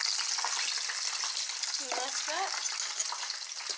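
Floured chicken deep-frying in hot oil in a stainless steel pot: a steady crackling sizzle that slowly fades, with a few sharp clicks.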